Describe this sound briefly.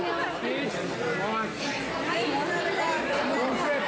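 Chatter of many people talking at once, overlapping voices with no single speaker standing out.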